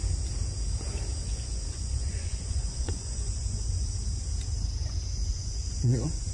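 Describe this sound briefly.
Steady high-pitched drone of insects in the forest.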